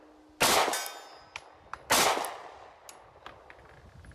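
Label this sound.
pistol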